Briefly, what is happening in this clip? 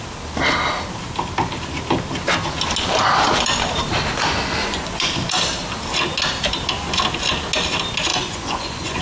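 Hand ratchet clicking in short, quick runs as the original shoulder bolts are driven in to mount a motorcycle floorboard.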